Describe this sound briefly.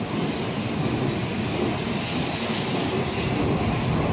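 Tokaido Shinkansen train moving along the station platform.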